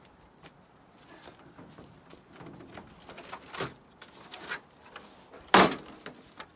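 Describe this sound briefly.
Scattered clanks and knocks of a dryer's sheet-steel front panel being worked loose and turned around by hand.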